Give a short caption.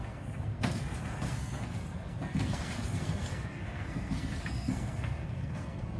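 Freight train cars rolling past with a steady low rumble of wheels on rail.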